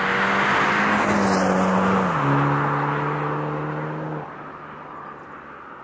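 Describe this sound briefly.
A 2022 Mini John Cooper Works with its turbocharged 2.0-litre four-cylinder drives past.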